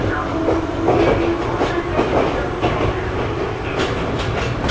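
On-board running sound of an Ohmi Railway 900 series electric train (motor car MoHa 901, a rebuilt Seibu 101 series) under way: a steady motor and gear hum over a rumble, with wheels clacking over rail joints.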